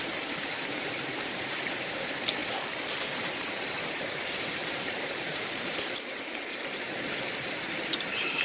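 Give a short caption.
Steady rushing and trickling of a nearby stream, with a dozen or so brief sharp clicks scattered through it.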